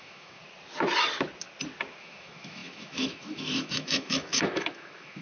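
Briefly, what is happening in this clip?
A chef's knife on a wooden cutting board: a few sharp knocks and scraping strokes as vegetables are cut and a carrot is peeled with the blade.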